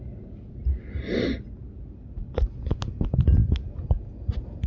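Handling noise of a phone camera held close: a short breathy rush about a second in, then a run of irregular clicks and knocks as fingers grip and move the phone.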